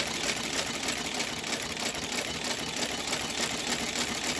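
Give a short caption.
Industrial cast-iron sole-stitching machine stitching a leather boot outsole.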